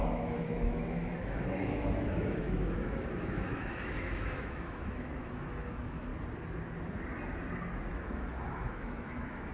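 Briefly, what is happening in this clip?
Road traffic on a city street.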